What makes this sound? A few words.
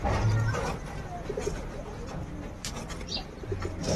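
knife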